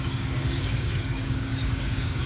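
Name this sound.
outdoor ambience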